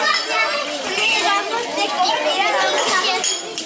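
A group of young children chattering and calling out, many high voices overlapping.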